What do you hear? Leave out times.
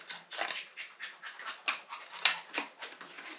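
Packaging rustling and crinkling in quick, irregular scrapes and clicks as a tool accessory is unpacked by gloved hands.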